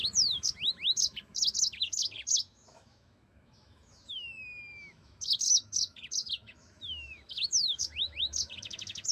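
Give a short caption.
Yellow-fronted canary singing vigorously: phrases of fast, high twittering notes mixed with downward-sliding whistles.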